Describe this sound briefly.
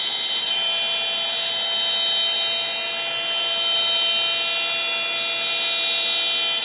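CNC router cutting parts from a sheet board, with a steady whine of several tones over the hiss of its dust extraction.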